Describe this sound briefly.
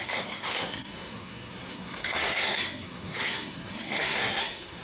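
Nunchaku swung and spun at speed in a striking and blocking combination: a fast, irregular run of clacks and clicks.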